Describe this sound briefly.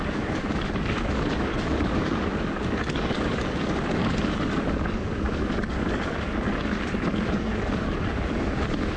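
Steady rushing ride noise from an electric mountain bike descending a downhill trail: wind and tyre roar with small rattles and clicks scattered through it.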